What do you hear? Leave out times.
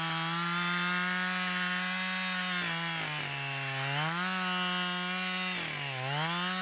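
Two-stroke chainsaw cutting through a log at high revs, its engine pitch sagging and recovering as the bar bites into the wood.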